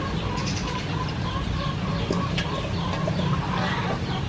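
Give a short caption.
Birds calling in the background with a quick run of short repeated notes, over the soft sound of hands squeezing shredded green mango in a steel bowl.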